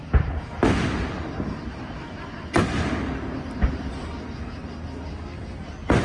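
Aerial fireworks shells going off: about six sharp bangs, the loudest about a second in and a close pair near the end, each followed by a rolling echo.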